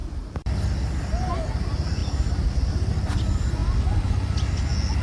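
Open-air ambience: a low wind rumble on the microphone, with a few faint bird chirps.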